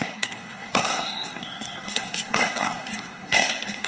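A pickleball rally: the hard plastic ball popping off paddles and the court in sharp, single pops about a second apart.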